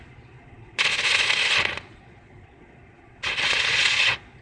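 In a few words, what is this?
welding arc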